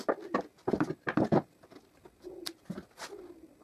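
Pine frame pieces being handled and knocked against each other and the plywood sled base, a quick run of sharp wooden clacks in the first second and a half, then quieter handling.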